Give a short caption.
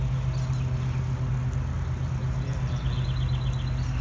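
A steady low engine hum runs without a break. Several short, high bird trills come and go over it.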